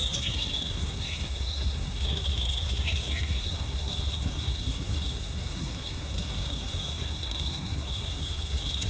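A steady, high-pitched chorus of insects droning without a break, over a low rumble, with a few faint short chirps scattered through it.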